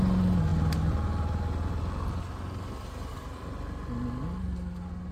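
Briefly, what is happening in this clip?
Bajaj Platina motorcycle's single-cylinder engine pulling away from a stop and running along the road, its pitch stepping up and down as it changes speed, with road and wind noise.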